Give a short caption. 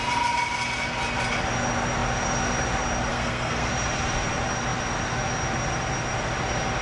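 High-speed jetfoil gas turbines running, a steady high whine over a loud rush of noise. The whine's pitches shift several times.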